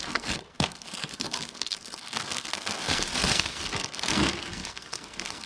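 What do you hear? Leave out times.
Plastic packaging bags crinkling and rustling while plastic-wrapped metal mesh cart tiers are slid out of a cardboard box, with the cardboard scraping and occasional sharp knocks.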